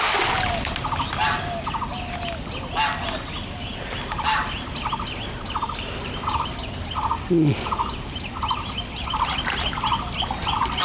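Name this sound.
cast net splash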